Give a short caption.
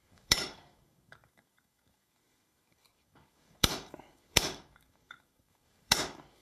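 Hammer striking a slot punch into a red-hot flat steel bar on the anvil.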